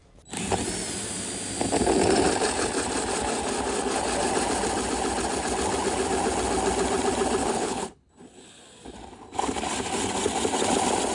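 Electric drill driving a 42 mm hole saw into a fibreglass boat hull, running steadily under load. It stops for about a second and a half near the end, then cuts again. A couple of short knocks come just before it starts.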